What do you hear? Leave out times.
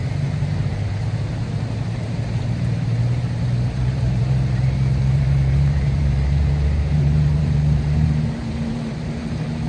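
A low, steady engine hum that shifts pitch a few times, with faint short chirps over it.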